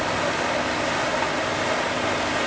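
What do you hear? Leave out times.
Car ferry MF Fosen under way close by, its engines and propellers making a steady, unbroken rumble as it comes in toward the quay.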